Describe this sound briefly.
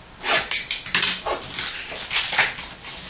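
Hard plastic card holders clacking as they are handled and stacked on a glass counter.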